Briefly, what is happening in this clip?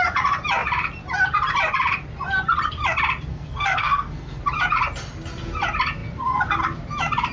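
Domestic turkeys gobbling over and over, one rattling call after another with barely a pause.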